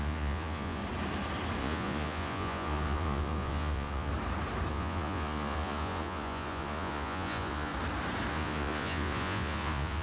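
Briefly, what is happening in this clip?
Freight train of tank cars rolling past close by: a steady rumble of steel wheels on the rails with the clickety-clack of wheels over rail joints. A faint, thin wheel squeal comes and goes over the top.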